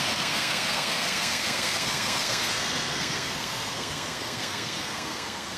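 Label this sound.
stream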